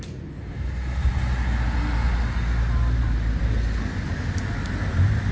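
A steady low rumble of a vehicle running, coming in about half a second in.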